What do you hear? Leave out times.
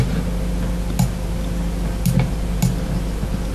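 Computer mouse button clicks: about eight short, sharp clicks at uneven intervals, a few of them in quick pairs.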